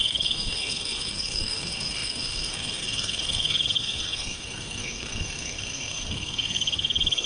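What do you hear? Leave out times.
Night chorus of crickets and bush crickets: a steady high trill.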